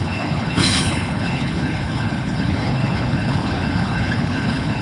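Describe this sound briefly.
Double-stack container train rolling past: a steady rumble of wheels on the rails.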